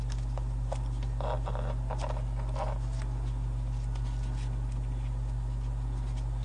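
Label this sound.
leatherworking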